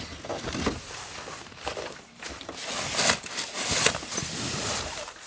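Camping gear being unloaded from the back of a van: a plastic jerry can handled with a few knocks, then bulky fabric bags dragged out with a rustling and several sharp knocks.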